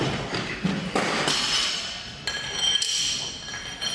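Weights being changed on an Olympic barbell: plates and collars clank and clink against the bar's steel sleeves. The metal rings on after several of the strikes.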